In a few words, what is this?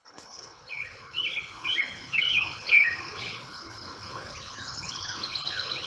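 bird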